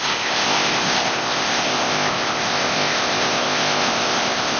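Sea surf: waves breaking and washing in the shallows, a steady noise with no distinct single crashes.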